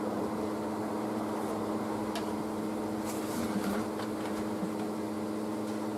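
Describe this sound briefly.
Steady background hum with a few faint clicks of multimeter probe tips touching parts on a TV power supply board.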